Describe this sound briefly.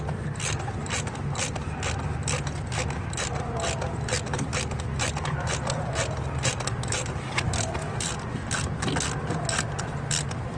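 Ratchet wrench with a spark-plug socket clicking as a spark plug is loosened and backed out of a 2007 Toyota Yaris's four-cylinder engine.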